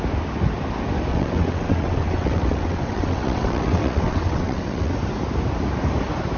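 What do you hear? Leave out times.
Surf washing onto a sandy beach in a steady wash, with wind buffeting the microphone.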